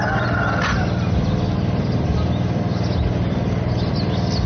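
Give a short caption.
A motor running steadily with a low pulsing hum.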